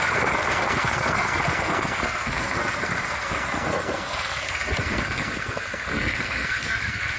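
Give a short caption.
Busy street ambience: many people's voices mixing into a steady chatter.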